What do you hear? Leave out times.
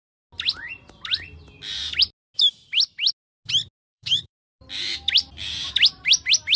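Common tailorbird calling.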